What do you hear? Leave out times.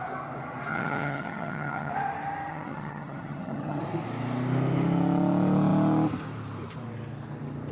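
Cars drifting on a track.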